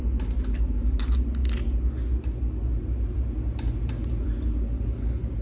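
A few small, sharp clicks and taps of small screws and clutch parts being handled, over a steady low rumble.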